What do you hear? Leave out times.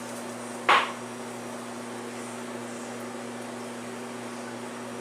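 Steady mechanical hum.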